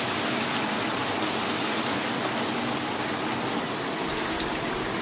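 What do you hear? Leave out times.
Chicken deep-frying in a cauldron of hot oil: a steady, dense crackling hiss that swells and eases several times, with a low steady hum underneath.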